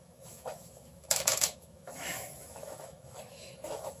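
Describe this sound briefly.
Worn-out cloth trousers being handled and pulled at by hand: fabric rubbing and rustling in a series of short bursts.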